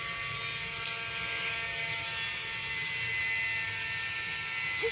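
Steady electrical hum with many thin tones, with one sharp click about a second in.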